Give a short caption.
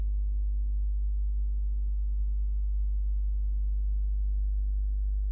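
Steady low electrical hum, with faint computer-mouse clicks.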